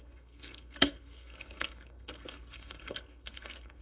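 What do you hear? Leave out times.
Light tapping on a laptop keyboard.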